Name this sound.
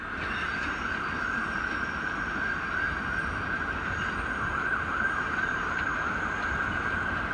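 train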